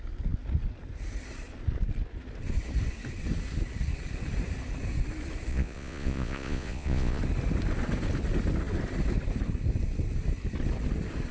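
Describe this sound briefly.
Wind buffeting the camera microphone over the rumble and jolting of a mountain bike descending a dirt downhill trail at speed.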